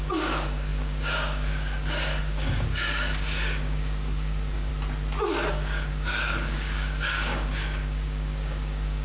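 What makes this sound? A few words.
breathing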